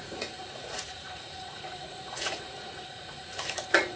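Water boiling hard in a large aluminium pot as soaked rice is tipped in from a bowl, with scattered splashes and a sharper knock near the end.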